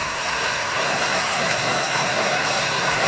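Wheel loader's diesel engine running steadily, with a steady high whine over the engine note. It grows a little louder about half a second in.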